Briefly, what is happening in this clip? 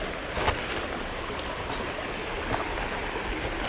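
Shallow rocky creek running: a steady wash of moving water, with a few faint clicks late on.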